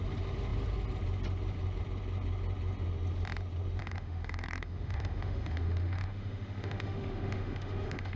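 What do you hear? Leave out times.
Chevrolet S-10 pickup driving, heard from inside the cab: a steady engine and road drone that shifts in pitch a few times as the truck speeds up and slows down.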